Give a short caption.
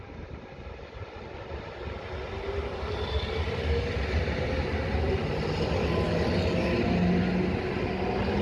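Electric multiple unit passenger train running past.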